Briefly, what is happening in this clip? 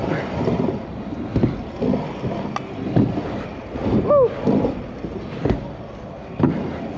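Stunt scooter riding an indoor pump track: the small wheels rolling and rumbling over the ramps, with frequent irregular knocks and clatters from the wheels and deck.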